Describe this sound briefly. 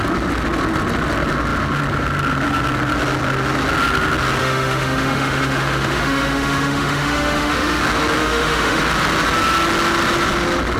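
Front-wheel-drive sport compact race car's engine heard from inside its own cockpit at racing speed. The engine note rises and falls as the car accelerates and lifts off, over steady wind and road noise.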